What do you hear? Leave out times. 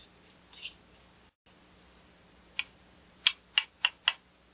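Sharp plastic clicks and snaps of lipstick and lip-gloss caps and tubes being pulled open and handled, coming in several quick clusters of a few clicks each.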